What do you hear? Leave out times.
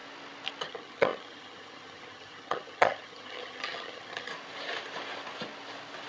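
A cardboard box knocked, scraped and torn as a cat clambers about inside it.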